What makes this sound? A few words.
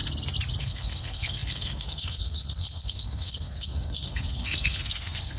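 sunbird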